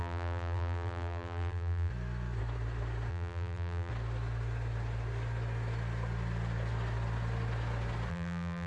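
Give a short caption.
Yanmar mini excavator's diesel engine running steadily, with a constant low hum, while the machine is driven in a straight-line tracking test with its two hydraulic pump outputs swapped.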